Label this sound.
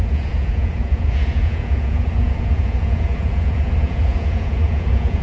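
locomotive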